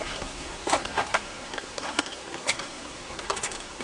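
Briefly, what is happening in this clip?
Carpentry on wooden roof rafters: scattered knocks and taps of wood and tools.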